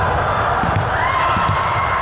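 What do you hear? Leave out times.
Indoor ball game on a gym court: ball hits and thuds now and then over a steady murmur of players' voices.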